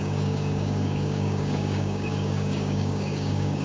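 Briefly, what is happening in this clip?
A steady low hum with a few pitches stacked together, running evenly without change.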